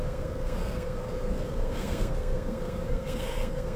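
Pencil drawing straight lines on paper: faint scratching in a few short strokes, over a faint steady hum.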